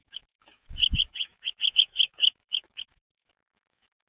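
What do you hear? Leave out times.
Small songbirds at a seed-tray feeder chirping.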